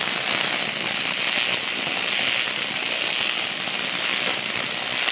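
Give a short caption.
Stick-welding arc of a 6011 rod burning on 60 Hz AC from an inverter welder: a steady buzzing arc that runs smoothly without going out.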